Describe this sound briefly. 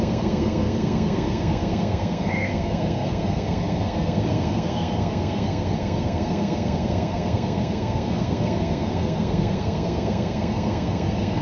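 Cabin noise inside a Bombardier-built Queensland Rail NGR electric multiple unit: a steady hum of air conditioning and running gear.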